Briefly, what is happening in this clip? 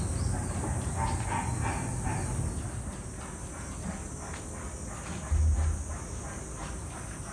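Outdoor ambience with a steady high-pitched drone and low rumble.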